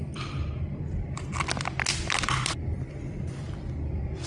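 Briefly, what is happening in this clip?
Crinkling and rustling of plastic air-dry clay pouches and a paper gift bag being handled.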